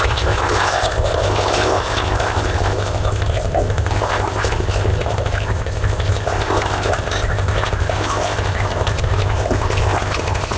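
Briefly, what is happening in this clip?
Water lapping and trickling against the hull of a small fishing boat, with many small splashy ticks over a steady low rumble.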